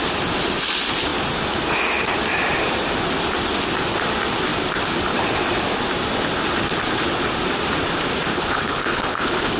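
Lop-eared rabbit pulling dry hay through a wire hay rack and munching it: soft rustling of hay and light crunchy crackles, a brief louder rustle about half a second in and a quick cluster of crackles near the end, over a steady faint hiss.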